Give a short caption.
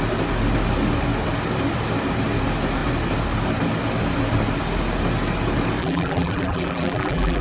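Steady mechanical hum and hiss of room ventilation running.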